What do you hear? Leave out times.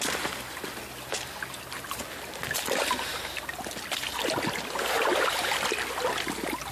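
Shallow creek water trickling over pebbles.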